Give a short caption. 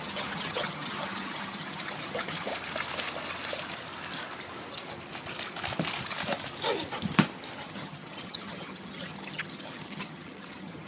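Dogs splashing and padding through a large, shallow muddy rain puddle, paws slapping and sloshing water in a continuous patter of small splashes.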